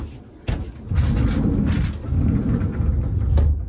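A large wooden TV-rack panel being handled and shifted, giving a loud low rumble with a few light knocks that swells about a second in and dies away near the end.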